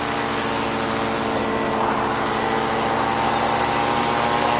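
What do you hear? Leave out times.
Tandem paramotor's engine and caged propeller running steadily in flight, a constant pitched hum with a rush of noise.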